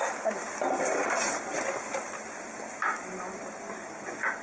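Fruit rings sizzling in a frying pan of bubbling syrup, with a wooden spoon stirring and knocking against the pan: a run of clattering about a second in and one sharp knock about three seconds in.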